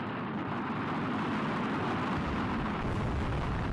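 Rocket launch roar from the clip's soundtrack: a steady, rumbling noise that cuts off suddenly at the end.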